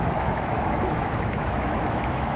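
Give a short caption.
Shallow stream flowing over stones, a steady rushing wash of water.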